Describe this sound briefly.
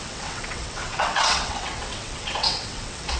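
A dozen or so irregular light clicks, taps and short rustles from handling a power cable and its plug-in power supply while plugging in a wireless charging pad.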